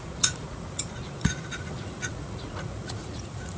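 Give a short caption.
Eating utensils clinking lightly against a bowl, a few scattered sharp clicks, some with a short ring, over faint room hush.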